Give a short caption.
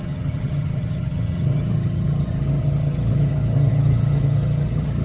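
Motorboat engine running steadily at a low, even cruising speed, a constant deep drone.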